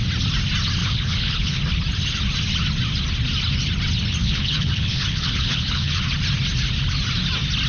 großbeeren, heinersdorf: mauerweg - borderline: berlin wall trail
elder tree attracting various birds (more and more and more)
borderline: october 1, 2011